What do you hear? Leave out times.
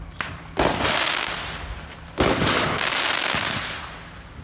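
Aerial fireworks going off.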